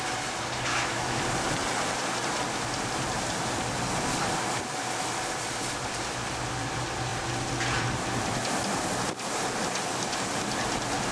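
Fishing boat's engine running steadily with a low hum, under a constant rush of wind and rough sea.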